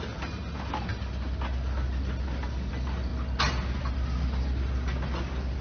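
Tank cars of a slow freight train rolling past with a steady low rumble, light clicks and squeaks from the wheels and running gear. One sharp bang comes about three seconds in.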